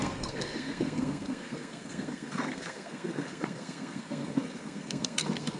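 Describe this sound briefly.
Steady rush of river water and wind noise around a small fishing boat, with a few sharp clicks from handling.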